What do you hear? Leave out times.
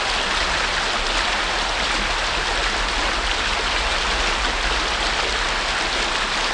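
Shallow creek running over rocks: a steady, even rush of flowing water.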